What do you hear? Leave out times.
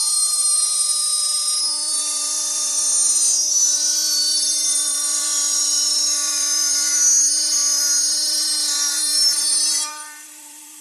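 The high-speed spindle of an aluminium profile CNC machining center cuts an aluminium extrusion with a steady high whine.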